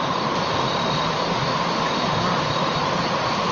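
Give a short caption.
Steady rush of water running over the stones of a shallow stream.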